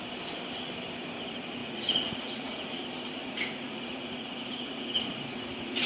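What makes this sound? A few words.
insects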